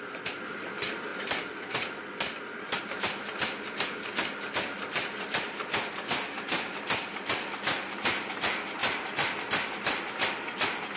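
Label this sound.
power hammer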